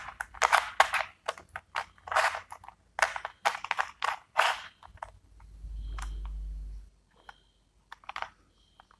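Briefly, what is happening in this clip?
Plastic Rubik's cube being turned layer after layer, a quick irregular run of clicks and clacks as the faces snap round while a solving algorithm is repeated.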